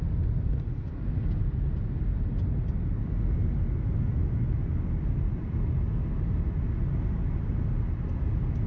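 Steady low rumble of a car driving: road and engine noise.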